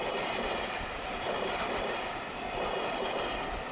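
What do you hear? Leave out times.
A JR Freight container train of Koki flatcars rolls past at speed.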